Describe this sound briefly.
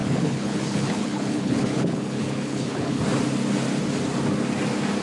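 Speedboat engine running at a steady pace while under way, with the sound of water along the hull and wind on the microphone.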